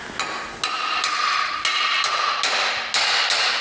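Rubber mallet striking a powder-coated aluminum stair rail about eight times, roughly two strikes a second, driving the rail down so the balusters seat in its slotted holes.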